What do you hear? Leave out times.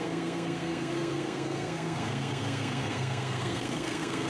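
Small motorbike engine running steadily and growing louder as it comes close, with a slightly wavering pitch.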